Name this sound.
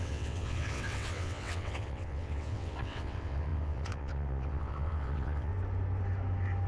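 fish splash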